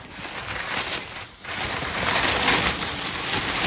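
Plastic bubble wrap rustling and crinkling as it is handled and pulled back. It starts about one and a half seconds in and goes on as a steady crackle.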